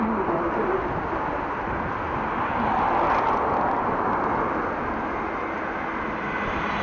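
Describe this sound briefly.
City road traffic heard from a moving bicycle: cars and vans passing one after another, each swelling and fading, over a steady rush of riding noise.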